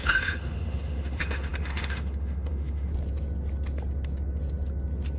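Metal fork scraping and clicking against a frying pan, with two short scrapes and then scattered small clicks, over a steady low hum.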